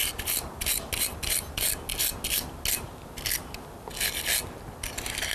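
Wire brush scrubbing back and forth over the steel jaws of hand pruners in short strokes, about three a second, with a brief pause around three seconds in: cleaning the blade and anvil before sharpening.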